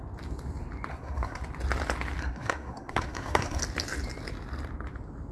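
Footsteps crunching and crackling over loose debris on a warehouse floor: irregular sharp cracks and crinkles, with a low steady rumble underneath.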